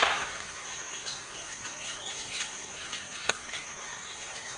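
Wooden spatula working in a clay pot of boiled chickpeas and potatoes: a short scrape at the start, then a single sharp tap on the pot about three and a half seconds in. A faint steady high-pitched tone runs underneath.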